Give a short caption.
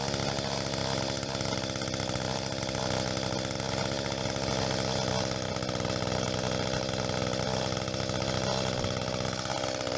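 Echo two-stroke chainsaw running at a lower engine speed.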